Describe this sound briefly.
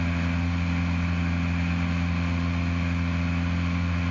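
Single-engine aerobatic plane's piston engine and propeller running steadily in flight, heard from a camera on its wing.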